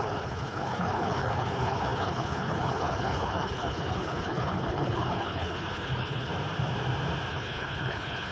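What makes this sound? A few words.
metro train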